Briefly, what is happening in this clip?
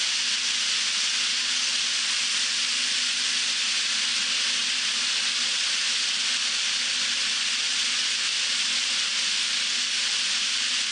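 Steady hissing rolling noise of a long HO scale freight train, many gondolas on metal wheelsets, running around a spiral helix of nickel silver track built on a K'NEX frame, with a faint steady hum underneath.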